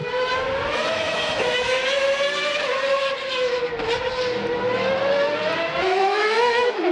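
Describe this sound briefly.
Formula 1 cars' 2.4-litre V8 engines running at high revs. The pitch repeatedly climbs and drops as the cars accelerate and slow around the circuit.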